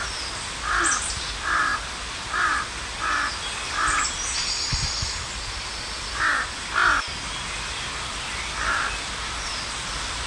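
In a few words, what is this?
crow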